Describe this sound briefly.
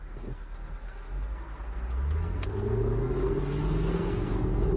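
Lexus SC430's 4.3-litre V8, fitted with an Injen short ram intake, accelerating hard with the roof down.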